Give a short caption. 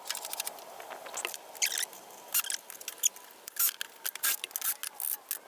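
Irregular metallic clinks, clicks and clatter of hand tools and loose engine parts as a Briggs & Stratton horizontal-shaft engine is taken apart for a valve job.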